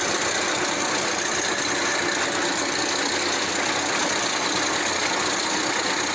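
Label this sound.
machinery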